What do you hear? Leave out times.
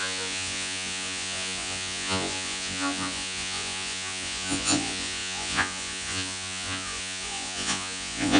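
Spaghetti and vegetable tomato sauce sizzling in a shallow non-stick pan while a wooden spatula stirs and turns the noodles, giving a steady hiss with scattered soft knocks and scrapes.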